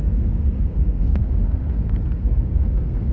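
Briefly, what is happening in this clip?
Steady cabin drone of an Airbus A319 in flight: engine and airflow noise heard from inside the cabin, with a faint steady whine.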